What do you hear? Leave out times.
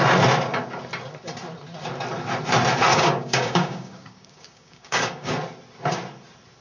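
Rattlesnake rattling in stretches of steady buzzing, with muffled voices in between.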